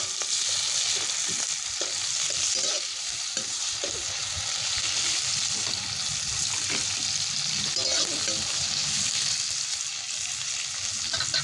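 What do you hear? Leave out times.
Sliced onions and chopped garlic frying in hot oil in a metal kadai, a steady sizzle, stirred with a metal spatula that clicks and scrapes against the pan now and then.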